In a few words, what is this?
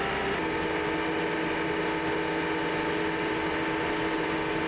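tractor engine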